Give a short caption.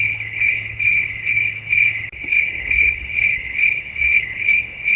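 Crickets chirping.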